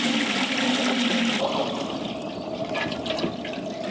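Water gushing from a large plastic jug into a wide aluminium cooking pot, the stream splashing into the pot. About one and a half seconds in, the bright splashy hiss drops away and a duller, steady pour carries on.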